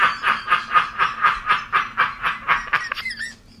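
A man laughing in a steady run of short breathy pulses, about four or five a second, trailing off about three seconds in.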